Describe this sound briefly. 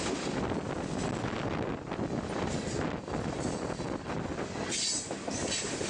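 Freight train of steel-wheeled hopper cars rolling past close by: a continuous loud rumble of wheels on rail, with rapid clacking over the rail joints. Brief high-pitched wheel squeals come several times.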